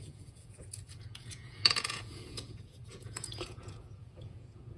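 Hands handling small plastic parts and a tube of super glue over a cutting mat: scattered faint clicks and rubs, with one sharp click about one and a half seconds in.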